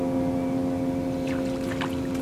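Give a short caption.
Steady, even-pitched motor hum from the boat.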